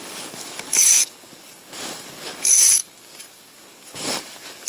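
Ice-fishing reel paying out line as a tungsten jig is sent down the hole: short, whirring, ratchet-like bursts, a louder one about every two seconds with fainter ones between.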